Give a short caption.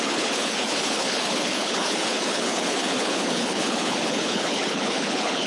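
Ocean surf breaking and washing up a sandy beach, a steady unbroken rush of waves.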